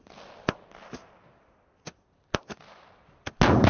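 Knallfrosch (German jumping-jack firecracker) going off: about seven separate sharp cracks, then a much louder bang near the end that rings on and slowly fades.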